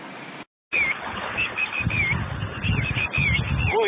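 After a brief dropout, small birds chirp in short wavering calls over uneven low rumbling and thumps, like wind or handling on the microphone.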